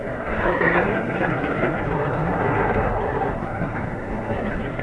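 Bolliger & Mabillard dive coaster train running along its track, a steady rumble and rush of noise with no clear change.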